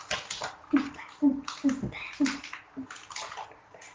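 Paper pages of a picture book being handled and turned, soft rustles and small clicks, with brief faint voice sounds from the child between them.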